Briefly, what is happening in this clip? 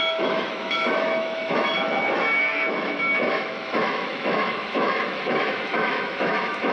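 Lionel Greenbrier O-gauge steam-locomotive model running.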